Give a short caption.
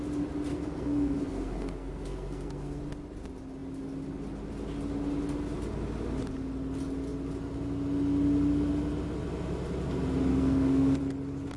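Alexander Dennis Enviro400 double-decker bus on a Dennis Trident chassis under way, heard from inside on the upper deck. The engine and drivetrain drone with a whine that rises and falls in pitch as the bus speeds up and slows.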